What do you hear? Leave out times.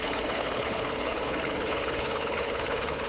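Milling machine cutter cutting metal: a steady, loud machining whine with a fast chattering texture.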